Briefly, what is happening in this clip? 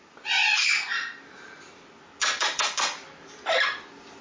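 Amazon parrot calling.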